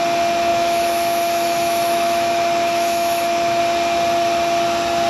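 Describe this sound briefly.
Grizzly belt and disc sander running with a steady motor hum while a steel kitchen knife blade is ground on the belt.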